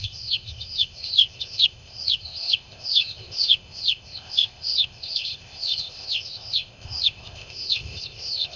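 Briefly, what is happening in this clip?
Baby chicks peeping without pause.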